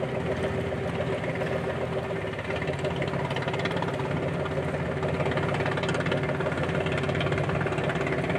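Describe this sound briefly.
The ship KL Laksamana Malahayati's diesel engines running at low speed as she pulls away from the dock.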